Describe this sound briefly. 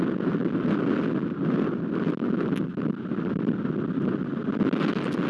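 Wind and rain blowing across an outdoor camera microphone: a loud, steady rushing noise with a few brief dips.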